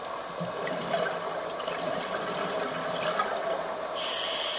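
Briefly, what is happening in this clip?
Scuba regulator breathing heard underwater.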